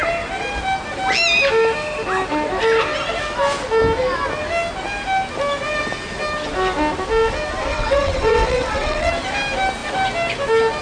Millstream, Salisbury, UK - 010 Busker, birds, passersby
10 January 2017